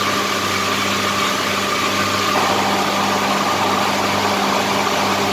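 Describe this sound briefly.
An engine or motor running steadily at one speed, a constant drone with an unchanging pitch.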